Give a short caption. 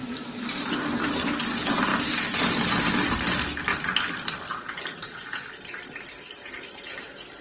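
Bathroom sink faucet running, the water flowing down the sink's drain and splashing out of the open drain pipe, with the bottle trap removed, into a plastic tub below.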